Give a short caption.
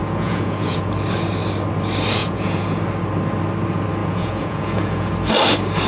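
Felt-tip marker rubbing across paper in short colouring strokes, over a steady low electrical hum.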